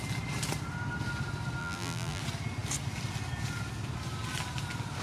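Outdoor forest ambience: a steady low hum with scattered small clicks and snaps, and a few thin, high, held tones.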